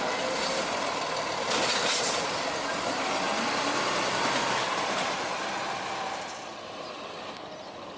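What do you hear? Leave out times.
Peterbilt 520 garbage truck with a Heil STARR automated side-loader body working the street: its diesel engine runs and its hydraulics drive the lifting arm, with air brakes in use.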